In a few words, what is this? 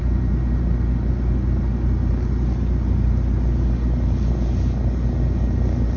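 cat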